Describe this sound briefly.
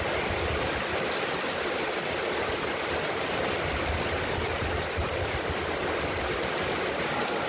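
Heavy rain falling steadily on garden plants, roofs and paving: a dense, even hiss with no letup.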